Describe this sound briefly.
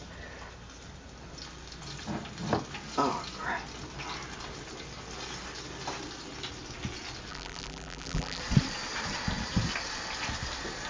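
A few sharp knocks and clatters of things handled on a kitchen counter.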